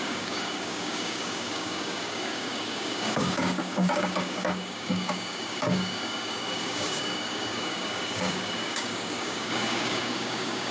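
A cluster of knocks and bumps of PVC pipe against the plastic tank as the pipe is worked through a Uniseal rubber seal in the tank wall, bunched between about three and a half and six seconds in, some with a short low ring, then a couple of lighter clicks. A steady background hum runs under it all.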